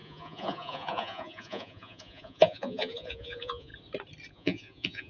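Liquid pudding mixture pouring from an aluminium bowl into a saucepan, with a metal spoon scraping the bowl and clinking against it several times, the sharpest clink about two seconds in.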